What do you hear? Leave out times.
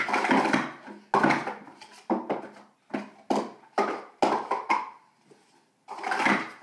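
Plastic sport stacking cups being rapidly stacked up and down on a stacking mat in the cycle sequence: quick runs of clattering clicks and taps.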